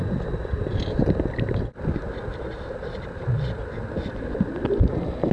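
Water sloshing and rumbling around a camera held at the water's surface, with a brief drop-out about one and a half seconds in and a few sharp knocks near the end.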